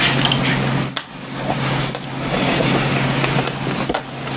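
Milk pouring from a carton into a glass mug, followed by a few sharp knocks as the carton and glass are handled and set down, over a steady low hum.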